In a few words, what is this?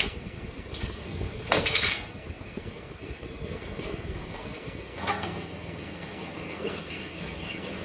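hacksaw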